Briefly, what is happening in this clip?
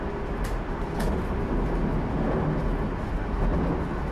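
Running sound inside a JR Central 373 series electric multiple unit's motor car, KuMoHa 373-13, at speed: wheels on rail and motor hum.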